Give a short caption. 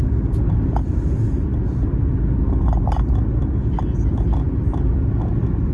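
Steady road and engine rumble heard from inside a moving car, with scattered light clicks and knocks.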